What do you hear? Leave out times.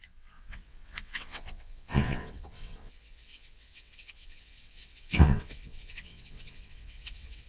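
Underwater sound picked up by a diver's camera: sloshing and gurgling water with swells of low rumbling and hissy bubbling bursts, and a few sharp clicks.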